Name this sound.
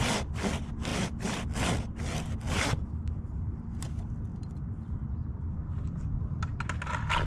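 hand saw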